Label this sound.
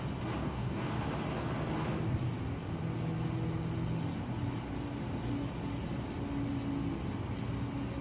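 engine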